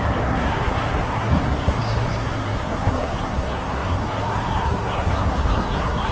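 Steady low outdoor rumble, like wind on the microphone, with many short chirping bird calls over it, thickest about one and a half seconds in and again near the end.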